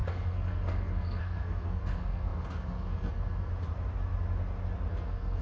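Diesel locomotive engine idling: a steady, loud low drone.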